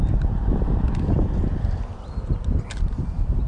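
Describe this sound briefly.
Wind buffeting the camera microphone.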